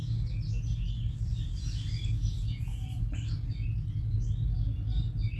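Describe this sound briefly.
Birds chirping, many short irregular chirps, over a steady low hum.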